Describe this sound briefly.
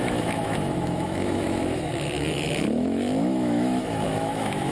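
Dirt bike engine at racing speed, heard up close from on the bike, its pitch rising and falling over and over as it accelerates and slows around a motocross track.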